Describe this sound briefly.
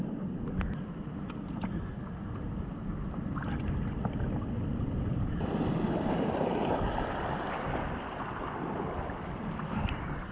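Shallow surf washing and sloshing over a rocky reef shoreline, with wind rumbling on the microphone and a few small knocks and clicks.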